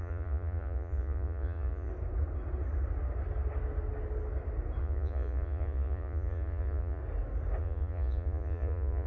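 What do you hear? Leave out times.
Distant rail yard ambience: a steady low rumble of diesel locomotives working the yard, with faint short high squeaks now and then.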